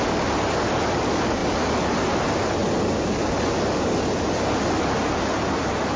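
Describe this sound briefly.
Steady, loud rush of wind and road noise heard from on board an antique steam car driving at speed, with no clear engine note.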